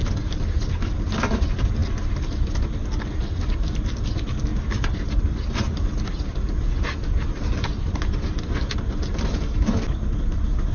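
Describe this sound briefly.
Mother dog licking and cleaning her newborn puppies while they suckle: scattered soft wet clicks of licking and sucking over a steady low rumble.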